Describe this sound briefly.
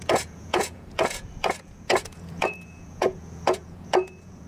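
Broad axe hewing the side of a short log.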